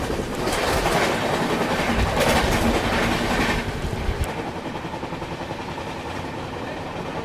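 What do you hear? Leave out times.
Passenger train running at speed, heard out of the open side of the coach: wheels clattering over the rails with rushing air.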